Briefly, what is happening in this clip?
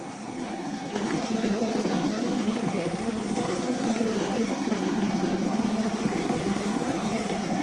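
Steady outdoor background noise.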